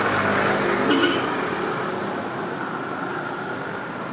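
Road traffic noise: a vehicle going by on the highway, its rush fading slowly over the few seconds.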